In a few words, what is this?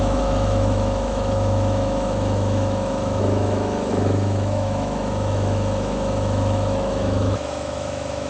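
water pump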